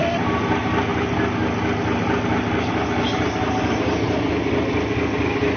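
An engine running steadily, with an even, unchanging sound.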